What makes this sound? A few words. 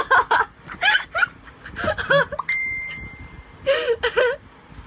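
laughter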